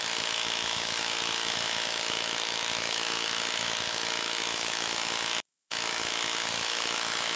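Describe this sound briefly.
Milwaukee M18 Stubby 1/2-inch cordless impact wrench hammering continuously under heavy load as it drives a 10-inch lag screw into a wooden log, a stress test on the motor.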